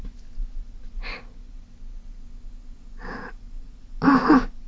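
A woman breathing out in soft sighs, three breaths in all; the third, about four seconds in, is the loudest.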